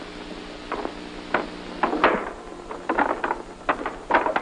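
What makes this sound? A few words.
film soundtrack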